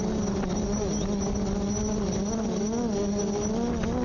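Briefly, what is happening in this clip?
Multirotor drone's propellers and motors humming steadily while it hovers.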